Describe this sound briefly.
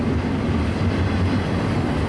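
Empty double-stack container train's well cars rolling past close by: a loud, steady noise of steel wheels on rail that holds level throughout.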